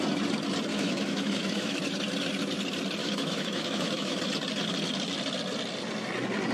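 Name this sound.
motorboat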